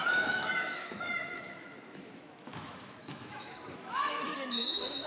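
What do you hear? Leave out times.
Basketball game sound in a gymnasium: a basketball bouncing on the hardwood court amid players' and spectators' voices.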